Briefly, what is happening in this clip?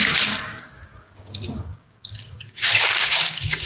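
Footsteps and rustling on loose soil and dry leaves: crunching in two spells.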